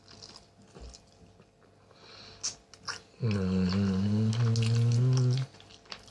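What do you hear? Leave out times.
Close-up mouth sounds of a man eating grilled chicken off the bone with his fingers: soft wet chewing, lip smacks and small clicks.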